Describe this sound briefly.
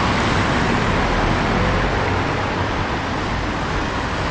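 Road traffic on wet streets.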